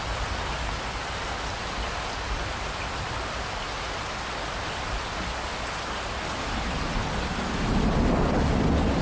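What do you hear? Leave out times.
Steady rain falling.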